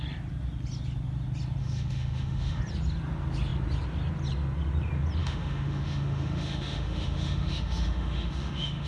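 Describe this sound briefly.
Many short bird chirps and calls over a steady low hum.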